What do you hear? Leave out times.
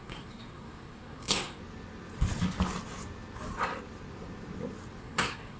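Handling noise: a series of short rustles and scrapes.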